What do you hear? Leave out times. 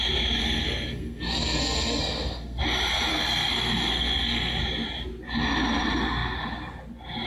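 A person breathing slowly and audibly through the nose, close to the microphone.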